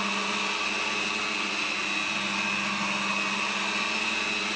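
Handheld wet angle grinder running steadily under load with a high whine, a grit-200 diamond pad grinding the stone.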